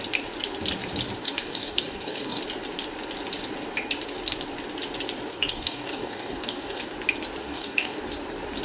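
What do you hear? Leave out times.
Potato cutlets shallow-frying in hot oil in a frying pan.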